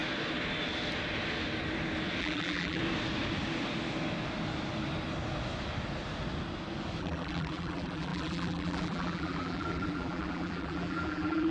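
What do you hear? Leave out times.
Boeing 787 jet engines running at low power: a steady rumble with high whining tones.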